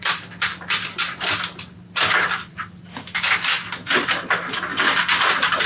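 Hand roller run quickly back and forth over Altro sheet vinyl flooring in a coved wall joint, making a run of short rasping strokes, about three a second. The rolling presses the coved flooring onto the wall so that it is bonded there.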